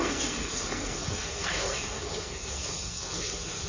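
Steady hiss of water spraying from a burst water-supply pipe that cannot be shut off, with a couple of faint clicks.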